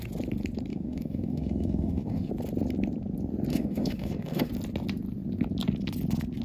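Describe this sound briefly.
Kittens purring steadily, close up, a continuous low rumble with small clicks scattered through it.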